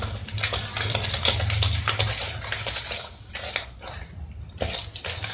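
Wire whisk stirring and scraping against a stainless steel bowl, mixing flour and cocoa powder with milk into cake batter: a quick, irregular run of scratchy clicks and scrapes.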